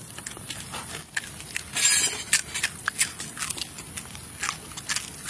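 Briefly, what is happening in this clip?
Close-miked crunching and chewing of cooked scorpions: irregular sharp crunches.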